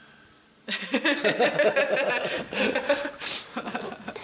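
People laughing, starting about half a second in after a brief quiet moment and going on to the end.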